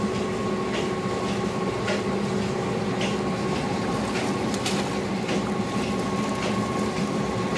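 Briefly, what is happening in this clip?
A steady mechanical hum holding several fixed pitches, with scattered light clicks and taps over it.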